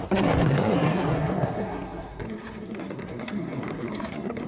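A loud explosion, like a shell burst, about a third of a second in. Its rumble dies away over about two seconds into a lower background of faint crackling battle noise.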